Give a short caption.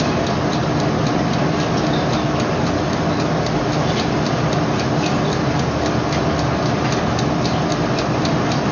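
Turbo convection oven running.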